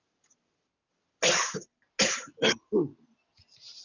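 A woman coughing into her fist: four coughs in quick succession, starting about one and a half seconds in.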